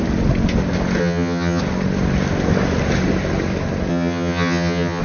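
Wind buffeting the microphone over open harbour water, with a steady low engine hum underneath.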